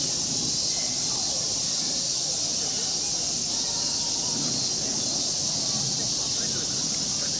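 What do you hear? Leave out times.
Murmur of distant visitors' voices over a steady, high-pitched drone of summer insects.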